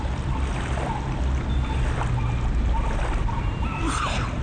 Slubice, Odra
city hum near river odra, slubice, poland.